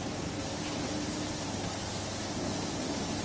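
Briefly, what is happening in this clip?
Automatic carpet washing machine running: its motors hum and water sprays while the rotating brush discs scrub a rug. The sound is a steady whirring noise.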